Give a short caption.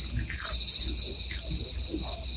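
A cat chewing and crunching capelin, with sharp irregular crunches, over steady chirping of crickets.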